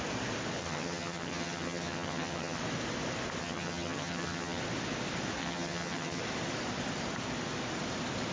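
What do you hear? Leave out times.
Steady rushing of falling water, unbroken throughout, with a faint low hum beneath it.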